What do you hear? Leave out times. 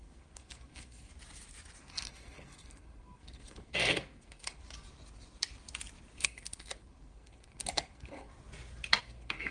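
Thin paper from a french fries bag being folded and pinched by hand: faint rustling and creasing.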